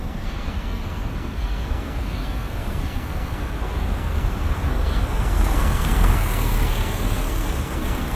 Saint-Gilles, Belgium - Depot King
At the entrance of a depot for trams. Koningslaan.
Binaural.